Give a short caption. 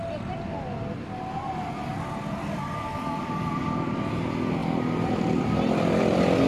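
Street traffic.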